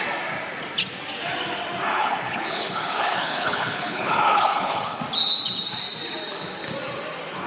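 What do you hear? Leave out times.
Basketball game in a gym: a ball bouncing on the court amid indistinct voices of players and spectators echoing in the hall.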